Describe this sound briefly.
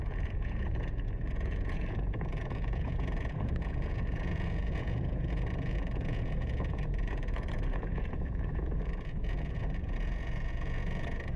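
Steady, loud wind rumble on the microphone mixed with the rush of water along the hulls of a Hobie Cat 16 catamaran under sail.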